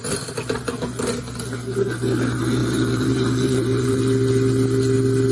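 Kitchen garbage disposal switched on about a third of half a second in, grinding up two foaming cleaner tablets: clattering at first as the motor spins up, then settling into a steady hum.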